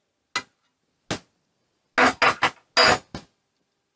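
Small metal parts of an industrial bartack machine's oscillating shuttle assembly clicking and clinking as the race and hook are lifted out by hand. Two faint ticks come first, then a quick run of sharper metallic knocks about two to three and a half seconds in.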